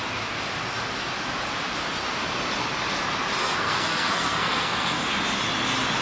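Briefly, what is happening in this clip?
City street traffic: road vehicles running steadily.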